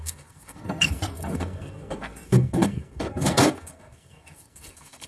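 Irregular knocks, clatter and rubbing from things being handled while a refrigerator is cleaned, loudest in a run of noises from about two and a half to four seconds in.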